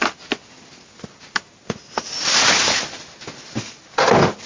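Clear plastic case of markers being handled and set down on a cloth: a few light clicks, a soft rustle about two and a half seconds in, and a louder knock near the end.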